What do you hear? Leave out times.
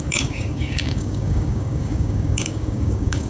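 Scattered sharp clicks and light taps as small plastic vanilla tubes are handled and tapped over a stainless-steel bowl to empty them, two of them louder than the rest.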